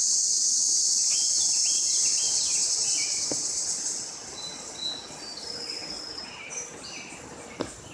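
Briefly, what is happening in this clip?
Insects buzzing with birds chirping.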